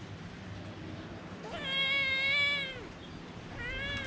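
Sphynx cat meowing: one long drawn-out meow a little under two seconds in, and a second meow starting near the end.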